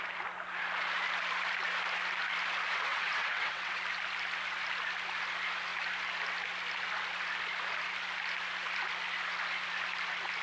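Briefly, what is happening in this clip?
Shallow stream running over a rocky riffle: a steady rush of water.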